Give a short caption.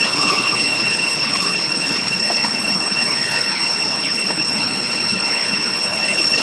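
Cicadas droning steadily at a high pitch over a background hiss.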